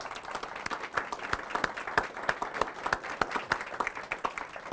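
Audience applauding: many hands clapping together, starting abruptly and thinning out near the end.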